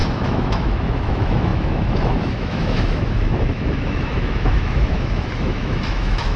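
Steady street and riding noise from a moving bicycle-mounted camera: a continuous noisy rush of traffic with a low wind rumble on the microphone.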